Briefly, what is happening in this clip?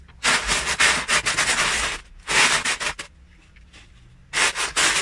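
A hand rummaging through a plastic tub of loose Lego bricks, the pieces clattering and rattling against each other. It comes in three spells.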